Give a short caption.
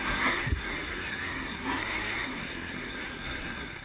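Dirt bike engine running and revving as the bike is ridden hard over a rough, rocky trail, with rattling and scraping from the bike.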